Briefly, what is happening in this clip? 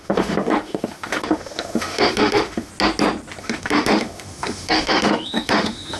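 Woodworking hand-tool work.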